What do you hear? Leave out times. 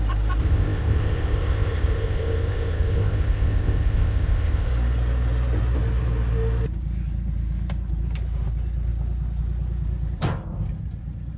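1966 Ford F350 pickup running, heard from inside the cab.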